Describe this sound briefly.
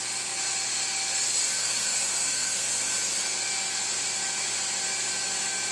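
Belt grinder running steadily: an even motor whine with a dense hiss from the moving abrasive belt.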